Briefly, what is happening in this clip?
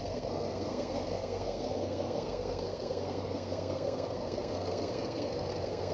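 A cabin cruiser's motors running steadily at idle speed as the boat moves slowly ahead.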